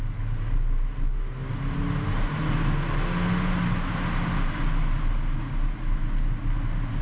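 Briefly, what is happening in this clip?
Mercedes-AMG A45's turbocharged four-cylinder engine pulling hard, its pitch climbing and dropping back several times.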